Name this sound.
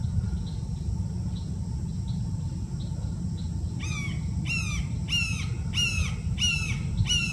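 hawk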